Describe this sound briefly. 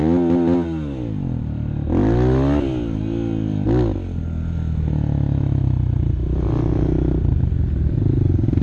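Honda CRF150F dirt bike's four-stroke single-cylinder engine, heard from the bike being ridden, revving up and easing off again and again through the gears, with brief drops as the throttle is rolled off.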